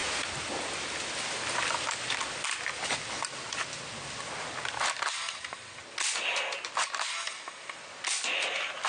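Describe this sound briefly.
Toy sniper rifle being handled and fired at plastic targets.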